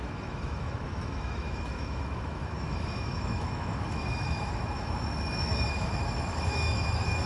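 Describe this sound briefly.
Tide light-rail train, a Siemens S70 electric tram, passing close by on street track.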